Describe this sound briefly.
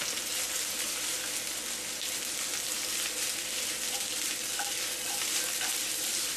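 Sliced onion sizzling in hot oil with garlic and shallots in a nonstick frying pan: a steady frying hiss, with scattered scrapes and taps of a wooden spatula stirring it.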